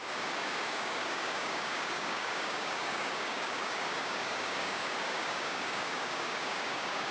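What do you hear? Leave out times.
A large waterfall's heavy water pours down in an even, steady rush.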